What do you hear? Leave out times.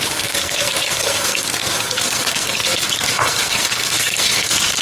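Battered chicken pieces deep-frying in hot oil in a cast-iron skillet: a steady crackling sizzle.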